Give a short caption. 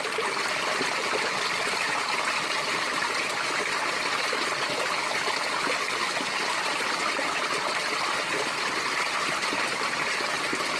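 Small waterfall splashing steadily: a continuous, even rush of falling and running water, strongest in the upper-middle range.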